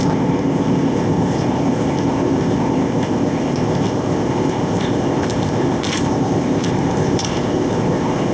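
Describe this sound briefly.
Close-up chewing of a crusty sausage pizza slice, wet, squishy mouth sounds with a few sharp clicks, over a steady background hum.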